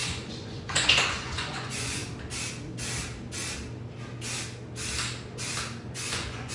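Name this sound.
spray paint can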